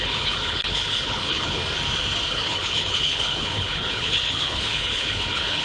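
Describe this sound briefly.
Freight train of refrigerated boxcars rolling steadily past at track side. The wheels on the rails make a constant noise with a high hissing edge.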